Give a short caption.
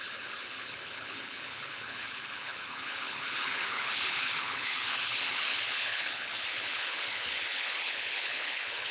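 Shower running inside a shower enclosure.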